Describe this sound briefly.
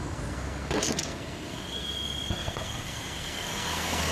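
Aerial fireworks shells bursting.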